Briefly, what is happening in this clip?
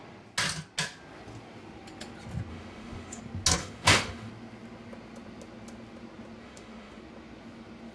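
Benchtop laboratory centrifuge being loaded and set: sharp clicks and knocks of its lid and the tube going in.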